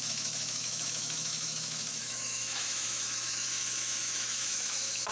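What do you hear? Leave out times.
Small LEGO electric motor running steadily with a whirring hum, driving the gear train and crank of a LEGO Technic jigsaw model so that its blade moves up and down.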